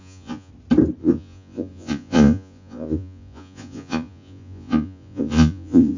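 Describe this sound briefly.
Irregular sharp clicks and knocks of a screwdriver working at the metal fuel-tap fittings of a Vespa LX 125 while loosening its dried, cracked fuel hoses.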